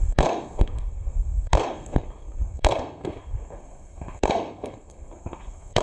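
About eight pistol shots from a compact backup pistol, fired at a slow, uneven pace, roughly half a second to a second and a half apart, with the last shot near the end.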